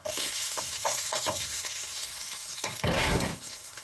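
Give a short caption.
Carrots, garlic and bell peppers sizzling in hot oil in a wok while a wooden spatula stirs them, scraping and knocking against the pan.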